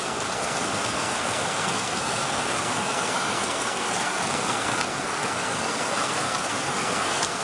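Heavy rain pouring down steadily in a storm, a dense even hiss of downpour.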